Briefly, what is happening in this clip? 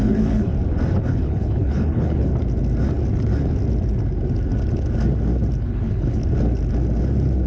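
Off-road vehicle's engine running under way with the low rumble of tyres on a snowy dirt track.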